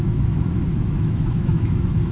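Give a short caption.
Steady cabin noise inside a Boeing 777-300 airliner on approach: a constant low rumble of engines and airflow, with a faint steady whine above it.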